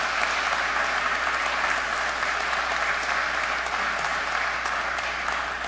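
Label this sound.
applause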